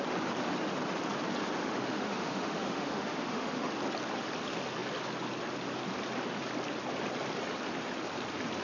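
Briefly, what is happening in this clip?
Seawater washing over a rocky shore ledge and pouring off the rocks in small cascades, a steady rush of water.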